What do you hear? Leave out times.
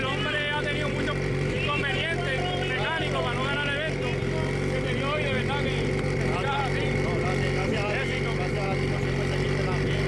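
Engine of a caged off-road race truck idling steadily close by, under talk.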